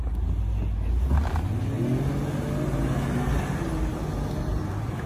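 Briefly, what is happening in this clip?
Off-road vehicle engine running at a low steady note.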